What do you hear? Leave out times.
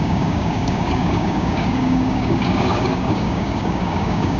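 Diesel engine of a Hidromek HMK 500LC 50-tonne excavator running under load, with its pitch rising and falling as it works while loading a dump truck.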